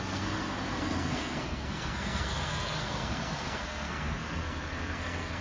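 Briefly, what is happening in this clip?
Low, uneven outdoor vehicle rumble that swells and fades.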